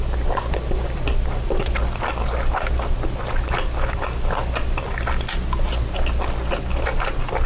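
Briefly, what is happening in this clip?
Close-miked chewing and biting of a mouthful of rice and rolled omelette: irregular wet mouth clicks and small crunches, which she puts down to chili seeds in the omelette.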